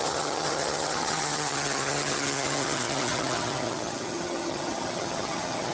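MotoGP racing motorcycles running at high revs on the circuit, a loud continuous engine sound whose pitch bends slowly down as the bikes go by.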